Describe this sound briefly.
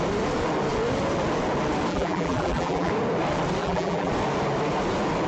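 Several small nitro engines of radio-controlled 4WD off-road buggies racing at once, their whine rising and falling as the cars rev up and brake around the dirt track.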